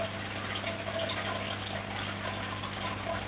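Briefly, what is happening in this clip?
Aquarium filter running: a steady electric hum under a continuous crackling hiss of moving water.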